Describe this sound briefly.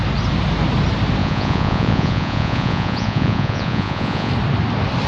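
Steady outdoor background noise, an even hiss.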